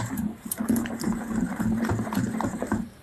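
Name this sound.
spoon stirring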